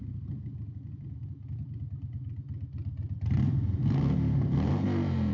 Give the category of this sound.
Sound effects > Vehicles